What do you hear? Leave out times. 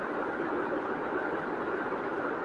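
Steady, even background noise with no pitch or rhythm, unchanging throughout.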